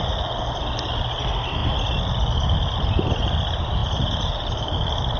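A continuous high-pitched trilling chorus in rapid pulses, coming in long overlapping phrases, over a low steady rumble.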